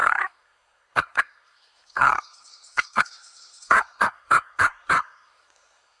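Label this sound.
turkey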